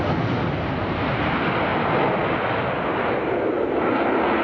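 Jet noise from a Blue Angels F/A-18 Hornet's twin turbofan engines during a display pass: a loud, steady, rushing jet roar.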